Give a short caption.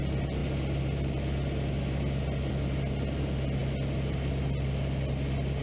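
Jodel D112 light aircraft's four-cylinder piston engine and propeller running steadily at cruise, a constant low hum heard from inside the cockpit.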